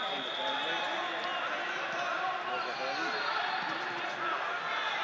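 Many voices of coaches and spectators talking and shouting over one another around the wrestling mats, steady throughout, with a thin high tone drifting through at times.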